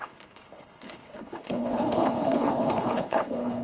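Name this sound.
sewing machine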